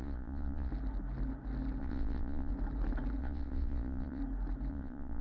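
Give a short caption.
ATV engine running steadily as it drives along a bumpy dirt trail, with a heavy low rumble and frequent short knocks and rattles.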